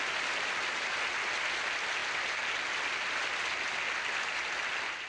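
Studio audience applauding, a steady dense clapping that fades out abruptly just before the end.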